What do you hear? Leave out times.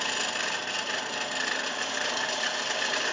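Mini metal lathe turning a titanium ring while it is hand-sanded, with a steady rubbing hiss.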